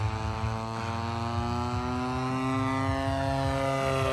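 Radio-control aerobatic airplane's engine and propeller running in flight, a steady drone whose pitch climbs slowly and then falls near the end.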